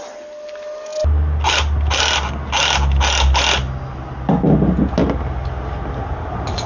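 Hose-clamp pliers working a small metal spring hose clamp onto a fuel-line hose: five quick sharp clicking strokes in a row, then a cluster of louder metallic clicks and snaps around the middle, and a couple of light clicks near the end, over a low hum that starts about a second in.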